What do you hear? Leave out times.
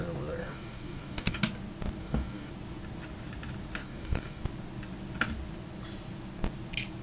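Small screws being taken out of a Dell Inspiron N7110 laptop's motherboard: scattered light clicks and small metallic clinks of a screwdriver, screws and plastic case parts being handled.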